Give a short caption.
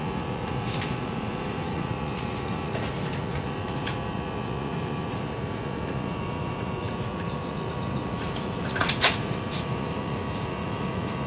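Automatic blood-pressure monitor's cuff pump running a measurement with a steady hum.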